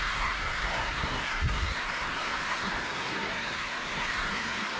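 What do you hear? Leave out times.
Woodland ambience: many small birds chirping over a steady outdoor hiss, with a few low rumbles on the microphone.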